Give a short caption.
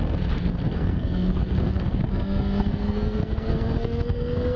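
2008 Yamaha R6's 600 cc inline-four engine heard through an onboard camera at speed on track, its pitch climbing and falling several times as the rider accelerates and backs off.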